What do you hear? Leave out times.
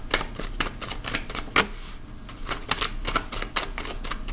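A deck of tarot cards being shuffled and dealt by hand: a rapid, irregular run of crisp card clicks and flicks, with cards set down on a table one after another.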